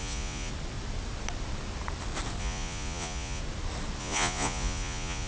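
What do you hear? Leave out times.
Steady hiss with a handful of short, sharp clicks scattered through it.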